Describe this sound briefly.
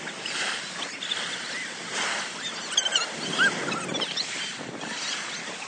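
Small sea waves breaking and washing up a sandy beach in repeated surges, with wind buffeting the microphone.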